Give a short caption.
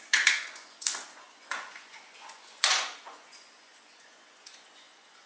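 Small clicks and taps of bar-top handling.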